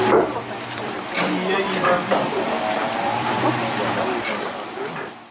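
Steam locomotive standing with a steady hiss of escaping steam, people's voices talking around it. The sound fades out near the end.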